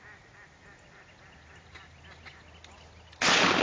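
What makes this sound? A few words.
shotgun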